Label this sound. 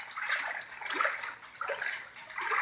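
wading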